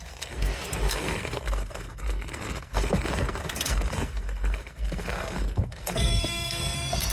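Keys jangling and clicking at the ignition of a 1991 Mercedes 190E as the key is handled and turned. About six seconds in, a steady hum starts.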